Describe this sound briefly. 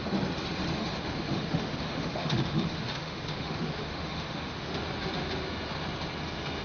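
Tracked hydraulic excavator's diesel engine running steadily, with scattered short metallic clanks and knocks from the machine's tracks and bucket as it works its way off a truck bed.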